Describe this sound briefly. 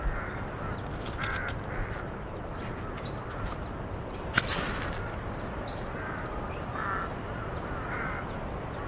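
Crows cawing now and then over a quiet outdoor background.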